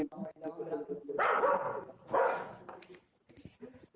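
Voices on a video call, broken by two loud, harsh bursts about a second apart near the middle.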